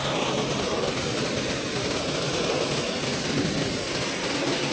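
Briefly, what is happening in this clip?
Pressure washer spraying a steady jet of water from an MP5-shaped spray gun onto a car's body and wheels, over the hum of the washer's pump. A few short trigger bursts and a brief stop come first.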